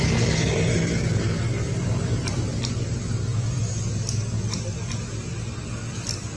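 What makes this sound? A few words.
motor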